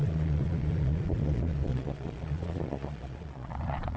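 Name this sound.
vehicle engine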